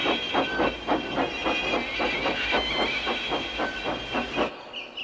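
Steam locomotive chuffing rapidly and evenly under hissing steam, working hard as it pushes. The chuffing cuts off suddenly near the end, leaving a few short high chirps.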